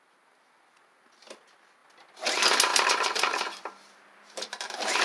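Tecumseh engine of a Snapper Hi Vac push mower pulled over twice on its recoil starter, each pull a rapid clatter of about a second and a half. The engine nearly catches but does not keep running.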